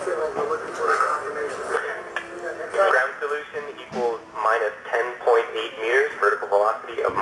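Speech only: voices talking over a thin, radio-like mission-control intercom loop.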